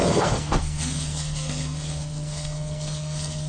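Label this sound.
kitchen utensils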